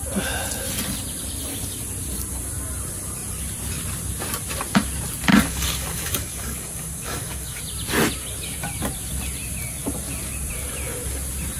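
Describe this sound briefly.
Light knocks and clicks of firewood being handled in a concrete wood stove's firebox.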